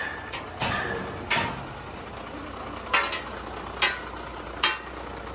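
A steady low rumble with sharp knocks at irregular intervals, about seven in all, some ringing briefly.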